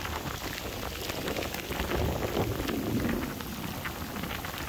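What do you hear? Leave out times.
Heavy rain falling steadily on pavement and open ground.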